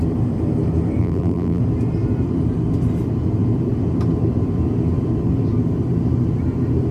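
Cabin noise of an ATR turboprop airliner taxiing on the runway after landing: a loud, steady low drone from the engines and propellers.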